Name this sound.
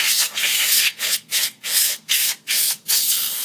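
compressed air can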